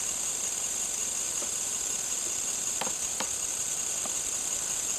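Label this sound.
insects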